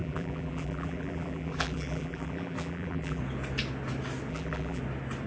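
Soft eating sounds: chewing, with scattered small clicks and taps, over a steady low hum.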